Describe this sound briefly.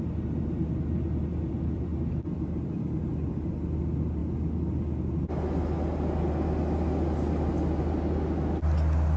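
Airliner cabin noise in flight: a loud, steady low rumble of the jet engines and airflow, stepping abruptly in level a few times.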